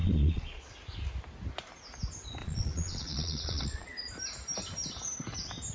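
A songbird singing a quick run of high, rapidly trilled phrases, starting about one and a half seconds in, over irregular footsteps and rustling on the path.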